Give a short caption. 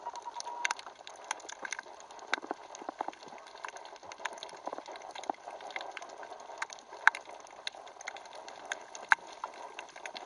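Underwater ambience picked up by a camera in a waterproof housing: a steady hiss with scattered crackling clicks.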